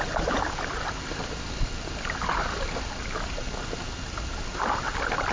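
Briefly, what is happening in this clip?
Kayak paddle strokes.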